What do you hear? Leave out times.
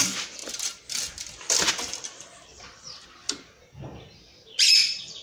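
Chickens in a coop flapping their wings: irregular short bursts of flapping and scuffling.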